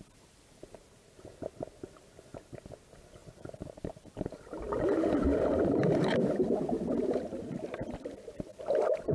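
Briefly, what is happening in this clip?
Muffled underwater rumbling and gurgling picked up through a submerged camera housing as a snorkeler swims over seagrass.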